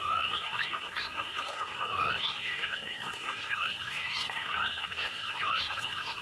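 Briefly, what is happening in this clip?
Many birds calling, short quick rising chirps overlapping one another, over a steady high hiss.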